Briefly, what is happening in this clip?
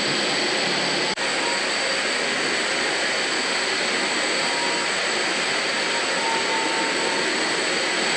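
WerkMaster The Edge 110-volt planetary concrete grinder with its dust-extraction vacuum, running steadily as it grinds a concrete floor with 30-grit metal bond tools in the first, coarse grinding stage. The noise is loud and continuous with a faint high whine, shifting slightly at a few edit points.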